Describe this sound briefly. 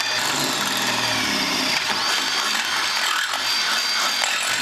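Power drill boring through a stainless steel bracket, opening the hole from 1/4 to 5/16 inch with WD-40 as cutting fluid.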